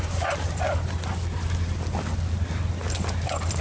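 Dogs playing in grass, with a few short dog yips or whimpers in the first second over a steady low rumble.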